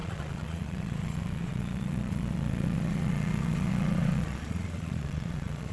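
Slow road traffic of motorcycles and cars, their engines running low and steady, with one engine note growing louder from about three seconds in and dropping away at about four and a half seconds.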